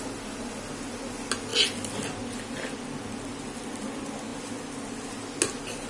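Spatula stirring and tossing noodles in a non-stick pan, with a few short scrapes and clinks against the pan about one and a half seconds in and twice near the end, over a steady low hum.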